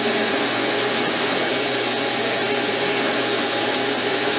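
Wall-mounted electric hand dryer blowing steadily: a constant rush of air over a steady motor hum.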